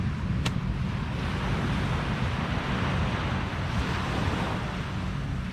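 Small waves breaking on a sandy beach, a steady wash of surf, with wind buffeting the microphone as a low rumble.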